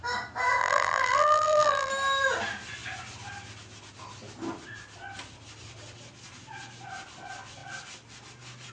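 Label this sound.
rooster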